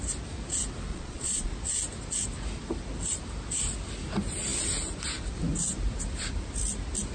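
Felt-tip pen drawing on coarse-weave embroidery fabric: a faint run of short, scratchy strokes at an uneven pace, with one longer stroke about four and a half seconds in.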